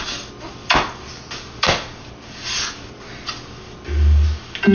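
Sharp clicks about once a second, then a short low thud and a brief pitched note near the end, playing quietly from a TikTok video on a phone.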